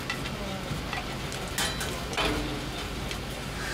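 A few faint clicks and then two sharper knocks about half a second apart a couple of seconds in, the second one the loudest with a short low ring, over a faint steady hum in a quiet room.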